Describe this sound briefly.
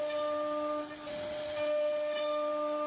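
CNC router spindle carving wood: a steady high-pitched whine that keeps dropping out and coming back, over the hiss of the cutter in the wood.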